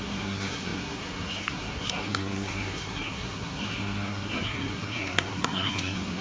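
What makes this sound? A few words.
bird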